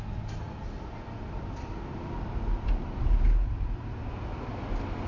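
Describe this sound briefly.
Motor traffic with low wind buffeting on the microphone.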